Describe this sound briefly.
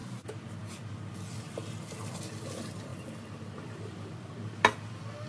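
Cooked spaghetti and its water poured from a pot into a plastic colander in a kitchen sink.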